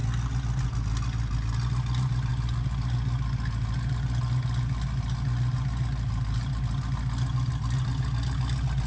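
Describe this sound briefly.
A 1968 Chevrolet Camaro SS's 350 small-block V8 idling steadily, its sound mostly low.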